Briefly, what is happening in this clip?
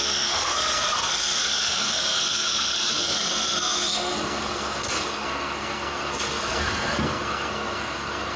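Tecnoteam Tecnoflex vertical CNC machining center at work, with a steady machine hum throughout. Several clunks and knocks come from the moving spindle head and tool-changer carousel.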